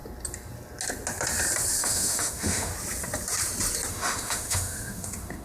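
Quick, light scratching and clicking from an English Angora rabbit working at the carpet by a cardboard box. It starts about half a second in and lasts some four seconds.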